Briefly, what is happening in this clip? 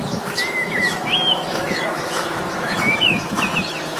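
Small birds chirping in short, curved, up-and-down calls that come in clusters, over soft irregular thuds of a horse's hooves cantering on sand.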